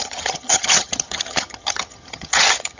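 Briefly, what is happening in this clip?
Foil wrappers of football card packs being torn open and crinkled.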